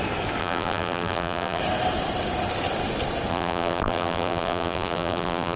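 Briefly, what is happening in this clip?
Underwater ambience picked up by a submerged camera: a steady faint crackling hiss.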